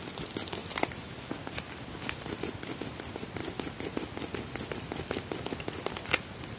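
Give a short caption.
Vinyl gel ice pack filled with water-absorbing beads being squeezed and kneaded by hand: faint crinkling of the stiff, beach-ball-like vinyl skin with many small scattered clicks and crackles, and little squelching.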